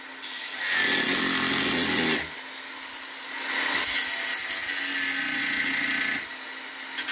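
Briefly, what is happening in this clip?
Cordless angle grinder with a thin cutting disc cutting through a rusty steel van sill packed with body filler.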